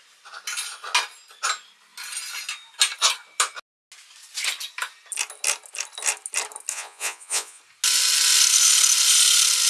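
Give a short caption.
Metal lathe turning a steel shaft while the cutting tool takes a cut.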